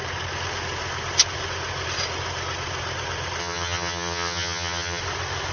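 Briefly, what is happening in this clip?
1961 Massey Ferguson 35's 2.5-litre three-cylinder Perkins diesel engine running steadily under load as it pulls a Ransomes mounted plough through the soil.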